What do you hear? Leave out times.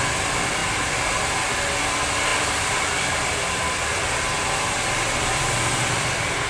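Handheld hair dryer running steadily, blowing hot air through short hair as it is blow-dried.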